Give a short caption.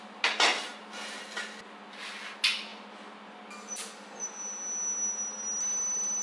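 Welding on a steel frame in short runs, with a thin steady high-pitched whine from a faulty shielding-gas pressure regulator. A few metal knocks from parts and tools being handled come before the welding.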